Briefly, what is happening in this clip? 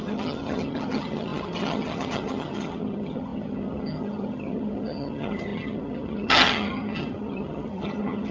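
Ponsse Elephant forwarder's diesel engine running steadily.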